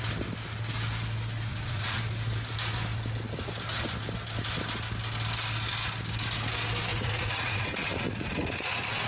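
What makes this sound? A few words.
mechanical hum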